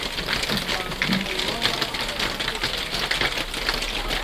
Underneath the roof of one of the park stores - heavy rain
international sound scapes - topographic field recordings and social ambiences